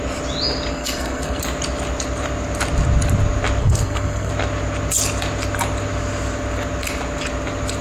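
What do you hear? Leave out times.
Close-up eating sounds: quiet chewing and small wet clicks of a mouthful of spicy noodle salad with crisp vegetables and snails, eaten by hand.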